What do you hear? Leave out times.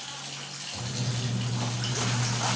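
Soapy water sloshing and swishing in a plastic basin as clothes are scrubbed by hand.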